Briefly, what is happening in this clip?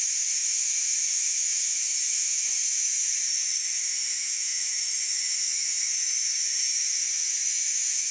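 Ninja Foodi pressure cooker venting steam through its open pressure-release valve: a steady hiss that does not let up, the pressure being let off after a high-pressure cook so the lid can be opened.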